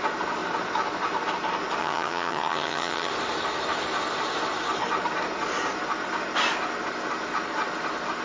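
Drill press running steadily while a freshly sharpened counterbore is fed into a 1018 steel block, cutting dry with no oil, as a test of whether the resharpened tool cuts. The cut adds a higher hiss from about two and a half to four and a half seconds in, and there is one short sharp sound near six and a half seconds in.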